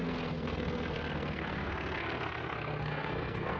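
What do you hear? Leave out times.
Grumman FM-2 Wildcat's Wright R-1820 Cyclone nine-cylinder radial engine and propeller droning as the fighter flies past overhead.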